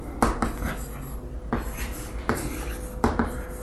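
Chalk writing on a chalkboard: faint, irregular scratches and taps of the chalk strokes.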